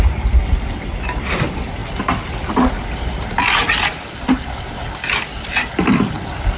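Stone masonry work: scattered scrapes and light knocks as stack stone is set in mortar, with a longer scraping stretch about three and a half seconds in.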